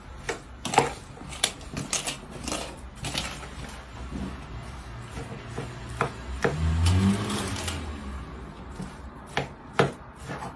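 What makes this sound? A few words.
fork and bowl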